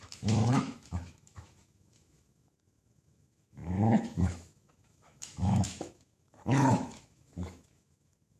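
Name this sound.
dog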